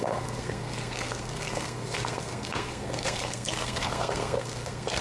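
A spoon stirring a thick, wet casserole mix of chicken, mayonnaise and canned soup in a plastic mixing bowl: soft squelching with scattered light scrapes and taps.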